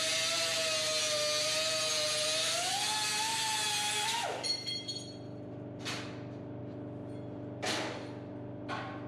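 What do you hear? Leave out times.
A power cutoff tool cutting sheet metal.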